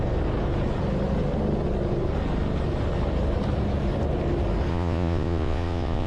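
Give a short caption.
Helicopter hovering at close range, its rotor and turbine engines running loud and steady throughout.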